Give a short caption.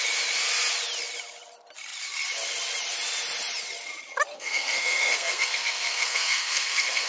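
Electric drill running in three long bursts, each a steady whine, spinning a motorcycle engine valve against its seat in the cylinder head with grinding compound to lap it. A few light knocks follow after the drill stops.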